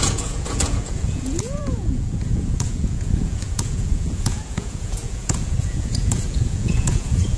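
Basketball bouncing on an outdoor court: about a dozen sharp thuds at uneven intervals, over a low, uneven rumble. A brief rising-and-falling call sounds about one and a half seconds in.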